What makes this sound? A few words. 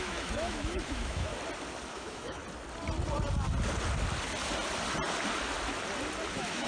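waves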